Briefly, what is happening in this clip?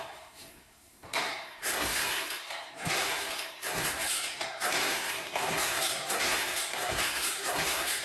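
1968 Harley-Davidson Sprint 250's single-cylinder four-stroke engine starting.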